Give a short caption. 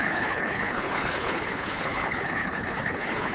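Radio-controlled model airplane in flight, heard from a camera on its nose: a steady rush of air with the motor and propeller whining.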